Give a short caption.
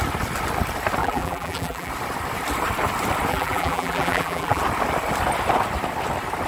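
Steady wind noise buffeting the microphone of a camera riding on a road bike in a group ride.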